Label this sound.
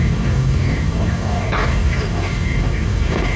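animal call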